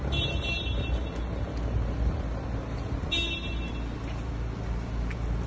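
Two short, high-pitched toots about three seconds apart, over a steady low rumble.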